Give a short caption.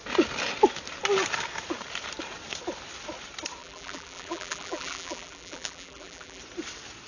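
Rustling and snapping of dry stalks and undergrowth as people and dogs move through it, with a few short squeaky calls.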